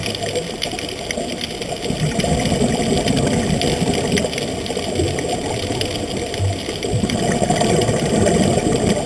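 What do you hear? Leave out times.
Underwater sound through a camera's waterproof housing.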